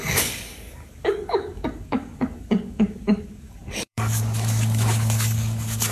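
A dog making a quick run of short honking sounds, each falling in pitch, about three to four a second, after one noisy sniff. Then, about two-thirds of the way through, a sudden cut to a steady low hum.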